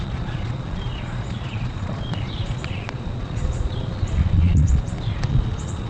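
Outdoor ambience in a light warm rain: short, high bird chirps keep coming, and a few sharp ticks stand out. Under them is a low rumble that swells briefly about four and a half seconds in.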